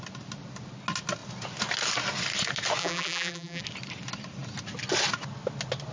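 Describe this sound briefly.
Hands handling storage boxes: the hinged lid of a wooden food crate opens, items inside knock and click, with several bursts of rustling.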